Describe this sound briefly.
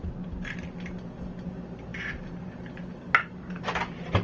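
Raw eggs tapped and cracked against a plastic measuring cup.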